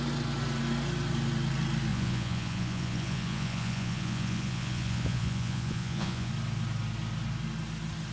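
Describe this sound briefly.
Scag Tiger Cat II zero-turn mower's engine running steadily while mowing thick grass.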